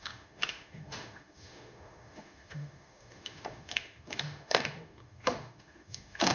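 Irregular sharp clicks and soft knocks of pliers and hands working at a motorcycle handlebar grip, with a louder cluster of clicks near the end.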